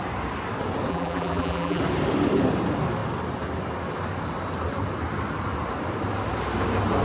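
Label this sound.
road traffic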